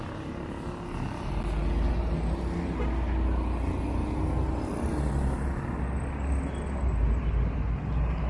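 City street traffic: cars driving past, a steady rumble that grows louder about one and a half seconds in.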